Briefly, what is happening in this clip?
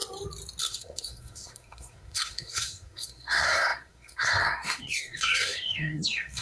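Scattered clicks, taps and wet squelches of hand food preparation: dough being kneaded with water in a metal bowl and onion being cut with a knife.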